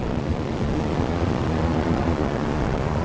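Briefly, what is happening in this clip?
Ocean surf.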